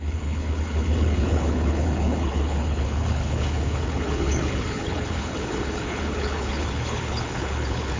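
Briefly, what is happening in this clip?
Heavy earth-moving machinery such as a bulldozer running, with a steady low engine drone.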